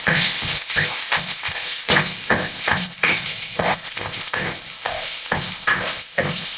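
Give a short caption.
Sliced red onion and garlic sizzling in oil in a non-stick frying pan while a wooden spoon stirs them, scraping and tapping against the pan again and again.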